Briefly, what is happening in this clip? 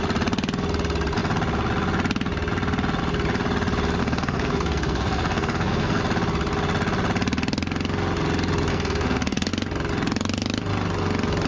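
Engine of a motorized outrigger boat (bangka) running steadily while the boat is under way.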